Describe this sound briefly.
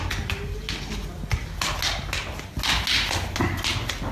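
Footsteps on a hard floor.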